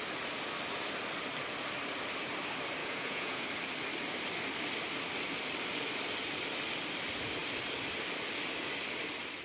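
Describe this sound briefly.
Water rushing and splashing over rocks in a steady, loud cascade.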